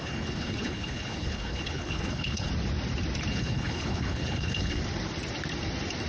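Thunderstorm rain falling steadily, over a low continuous rumble, with a few sharp ticks about two and a half and five and a half seconds in.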